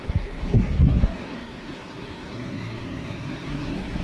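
Steady whirring hum of a small motor, like an electric fan, with a few low thumps in the first second or so.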